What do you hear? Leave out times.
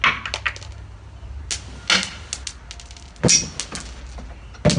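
Thrown rocks landing and striking around a concrete patio.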